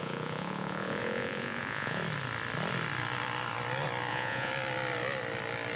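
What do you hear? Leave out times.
Several dirt bike engines running and revving, their pitch repeatedly rising and falling as throttles are opened and closed.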